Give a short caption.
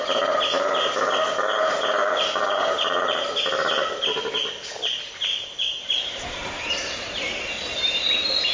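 Rainforest birds calling and chirping.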